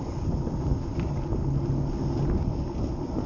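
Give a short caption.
Wind buffeting the microphone over the rumble of mountain bike tyres rolling on a sandy dirt track, with a few light rattles from the bike.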